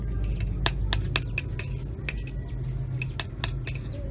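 Metal spoon clinking and scraping against a ceramic plate while scooping rice: a quick run of sharp clicks in the first half and a few more near the end, over a steady low hum.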